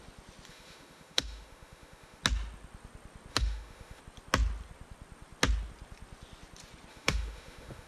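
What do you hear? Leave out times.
A hatchet or axe chopping into the trunk of a dry, dead standing tree.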